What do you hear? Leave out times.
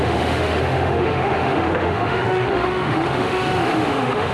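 Stand-up racing jet ski engines whining, their pitch repeatedly rising and falling as the riders throttle on and off through the buoy turns, over wind noise on the microphone.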